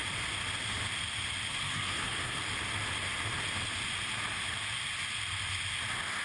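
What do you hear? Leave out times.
Steady rush of wind over a helmet-mounted camera's microphone during wingsuit freefall, loud and unbroken.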